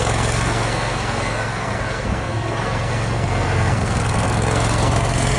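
Custom zero-turn riding lawn mower's engine running steadily as it drives, a low hum with a hiss of noise over it.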